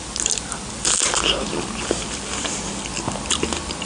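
Biting into a fresh strawberry dipped in cream, then chewing: a few short, wet clicks, the loudest about a second in.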